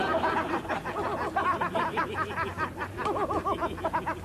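High-pitched giggling: a rapid run of short rising-and-falling laughs, several a second.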